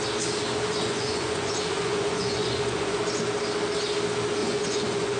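Felt-tip marker squeaking on a whiteboard while words are written, in short high squeaks about two a second, over a steady hum.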